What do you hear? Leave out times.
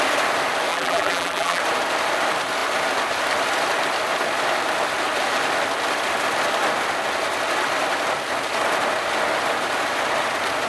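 Steady rain falling on a vehicle's windshield and roof, heard from inside as an even, unbroken hiss.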